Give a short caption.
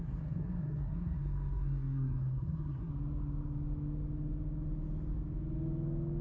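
Shelby GT350's 5.2-litre flat-plane-crank V8, with long-tube headers and its exhaust valves open, heard right at the tailpipe, running loud under light driving, its pitch rising and falling with throttle and gear changes. A few sharp exhaust pops break through: the engine is backfiring.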